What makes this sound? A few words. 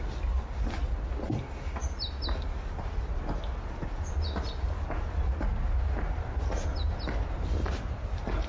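bird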